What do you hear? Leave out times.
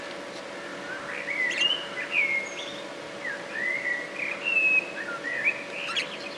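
Budgerigars chirping and warbling.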